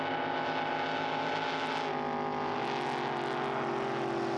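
Drag boat engine running at a steady idle, its pitch shifting slightly about two seconds in.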